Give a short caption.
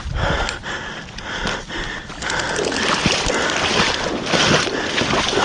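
Splashing and sloshing through shallow floodwater, with wind buffeting the microphone.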